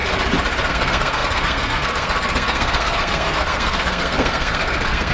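Narrow-gauge diesel locomotive's engine idling steadily.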